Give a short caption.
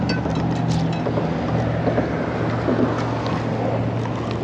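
A steady engine hum throughout.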